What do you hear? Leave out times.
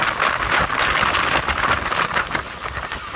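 Wind buffeting the phone's microphone in irregular gusts on a moving harbour ferry, over the ferry's low steady rumble.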